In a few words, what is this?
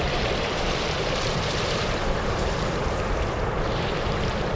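goose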